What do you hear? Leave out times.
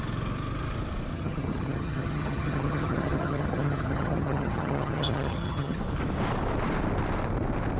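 Yamaha R15 M motorcycle being ridden at speed: its 155 cc single-cylinder engine with heavy wind rushing over the microphone.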